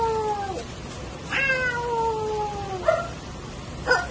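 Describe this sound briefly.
A run of cat-like meows: two long calls sliding down in pitch.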